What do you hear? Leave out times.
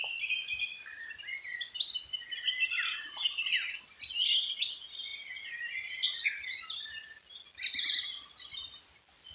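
Songbirds singing in the dawn chorus: a near-continuous run of varied high chirps, whistled phrases and trills from birds singing over one another.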